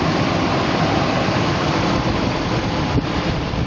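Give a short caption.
A Dodge Ram's 4.7-litre V8 idling, heard close up under the hood as a steady running sound, while the warm engine circulates coolant so that trapped air can be bled from the system.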